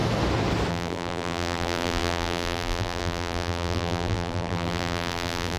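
Surf breaking and washing over a pebble shore: a steady rush of water and spray.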